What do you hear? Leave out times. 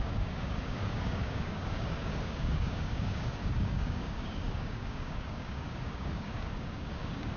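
Ocean surf washing and breaking against coastal rocks, mixed with wind buffeting the microphone in gusts.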